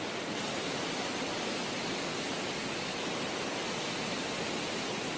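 Steady rushing noise of a swollen, muddy river in flood, running without change.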